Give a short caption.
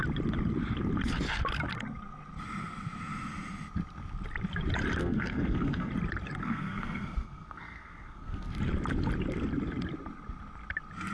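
Scuba diver breathing underwater through a regulator.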